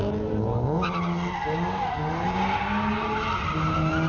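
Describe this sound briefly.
BMW E36 coupe doing donuts: the engine revs up and down at high revs while the rear tyres spin and squeal on the asphalt.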